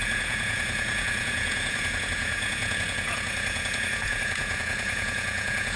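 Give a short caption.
ATV engine running steadily at idle, a low hum.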